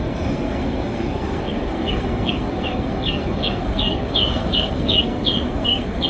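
Duckling on a fishing line as live snakehead bait, peeping: a run of about a dozen short falling peeps, two to three a second, starting about one and a half seconds in. There is one sharp click near the end, over steady low background noise.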